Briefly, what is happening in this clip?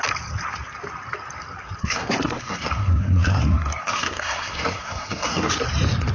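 Water sloshing and gurgling against a small wooden boat's hull, with scattered sharp knocks and clicks and low rumbling bumps as a handline is hauled in by hand over the side.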